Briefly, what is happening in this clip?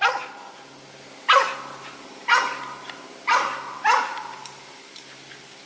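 Mountain cur's tree bark.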